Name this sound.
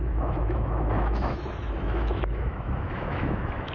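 wind and water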